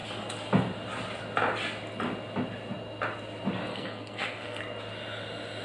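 Someone eating by hand: wet chewing and mouth sounds, with fingers squishing and mixing rice on a stainless steel plate. The short sounds come at irregular moments over a steady low hum.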